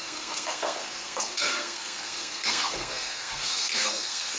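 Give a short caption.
Raw chicken pieces sizzling in a hot wok of sweet soy sauce spice paste.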